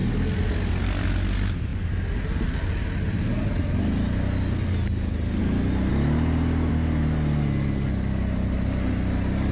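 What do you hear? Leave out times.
ATV engine running under the rider's throttle, its pitch rising and falling again and again as it speeds up and eases off at low speed, over a steady low rumble.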